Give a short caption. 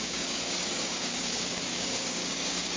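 Homemade band saw mill, driven by a 9.5 hp snowblower engine, running steadily while its blade saws through a poplar log.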